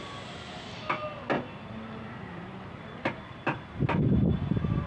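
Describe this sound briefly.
Hammer striking a chisel held against a wooden plank, cutting into the wood.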